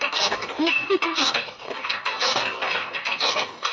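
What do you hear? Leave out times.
Hand-cranked chaff cutter chopping green fodder.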